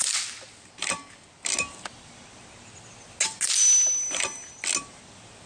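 Kalibrgun Cricket 2 Tactical .22 PCP bullpup air rifle shooting: a series of sharp cracks and clicks, shots and the action being cycled, with the two loudest about three and a half seconds apart.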